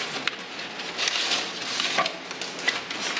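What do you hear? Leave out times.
The packaging of a set of new brake pads, a cardboard box and its wrapping, being rummaged through as a pad is taken out: a dense run of small crackles and clicks. A faint low steady hum runs underneath.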